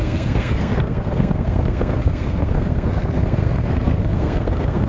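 Wind buffeting the microphone of a moving scooter: a steady, loud low rumble of wind noise.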